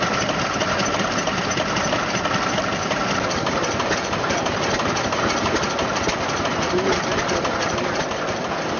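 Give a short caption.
Vintage stationary engines running with a dense, steady mechanical clatter of firing strokes and valve gear.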